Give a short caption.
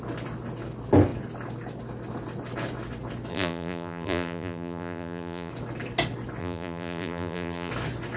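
Cooking utensil knocking and clicking against a skillet while stirring vegetables.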